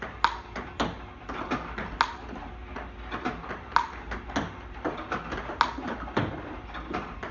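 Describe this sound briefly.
Plastic table-tennis balls fed by an iPong Pro robot, bouncing on the table and struck with a Stiga Pro Carbon paddle in a steady forehand drill.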